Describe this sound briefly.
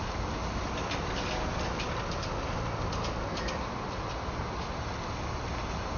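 Steady road-vehicle running noise with a faint hum.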